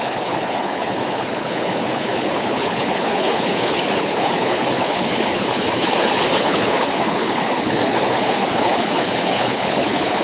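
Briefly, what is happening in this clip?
Steady rush of a waterfall pouring into a rock pool, an even wash of water noise.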